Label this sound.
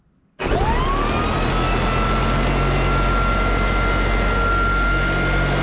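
floor sander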